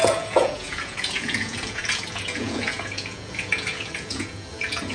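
Hands squeezing and kneading wet grated coconut in a steel strainer, with liquid dripping and trickling into the pot below as the coconut milk is pressed out. A small steel pot clinks down on the counter right at the start.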